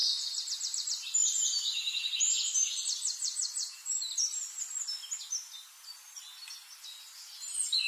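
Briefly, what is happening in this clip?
Songbird singing in four loud bouts of rapid, high trilled notes, with fainter chirps in between.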